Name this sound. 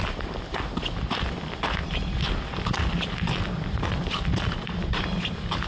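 footsteps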